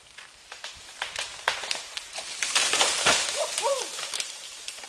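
A felled tree going over: a run of wood cracking and branches snapping that builds over about three seconds, ending in a heavy thud as the trunk hits the ground.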